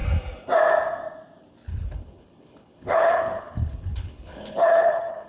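A dog barking: three barks, each about half a second, spaced a second or two apart, with a few dull low thuds between them.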